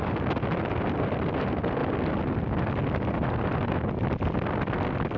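Steady loud rush of floodwater pouring across a submerged road, mixed with wind buffeting the microphone.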